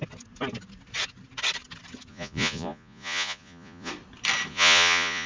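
Hand work on engine parts: a series of short scraping, rubbing strokes, then two longer, louder scrapes near the end.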